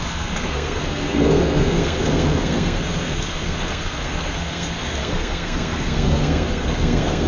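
Steady rain with thunder rumbling low, swelling about one and a half seconds in and again near the end.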